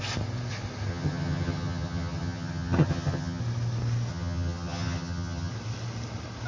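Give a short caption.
Water spraying from a garden hose nozzle: a steady hiss, over a low motor-like hum that fades in and out.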